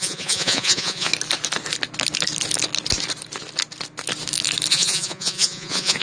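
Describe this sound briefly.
Foil and plastic gum packaging crinkled and handled close to the microphone: dense, irregular crackling and crinkling with scattered sharp clicks and a few brief pauses.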